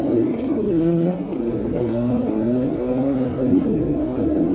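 Enduro dirt bike engine running at low revs, its pitch wavering up and down with small throttle changes.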